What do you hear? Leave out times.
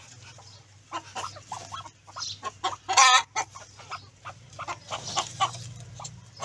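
Domestic fowl calling.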